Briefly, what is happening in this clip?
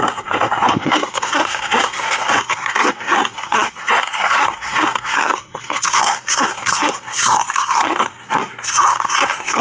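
Close-miked crunching and chewing of shaved ice dusted with matcha powder, big spoonfuls bitten and ground between the teeth in a dense, continuous run of crunches.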